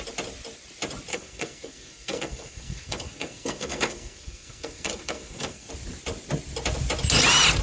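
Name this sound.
power wrench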